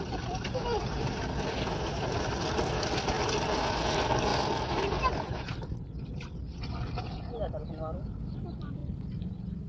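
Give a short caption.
Water being poured from a plastic jerry can into a diesel pump-set engine.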